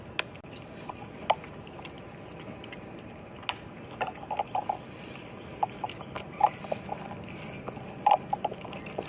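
Scattered sharp clicks and soft crackles as a serval takes food from a gloved hand through the mesh of a wire lockout cage, with louder single clicks about half a second, a second and a half, three and a half and eight seconds in.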